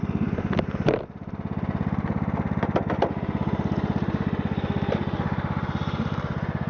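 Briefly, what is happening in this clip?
Craftsman LT4000 riding mower's engine running steadily at a constant speed.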